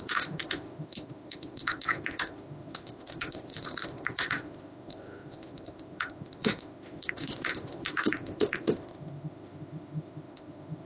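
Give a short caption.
Typing on a computer keyboard: runs of quick key clicks in bursts, broken by short pauses.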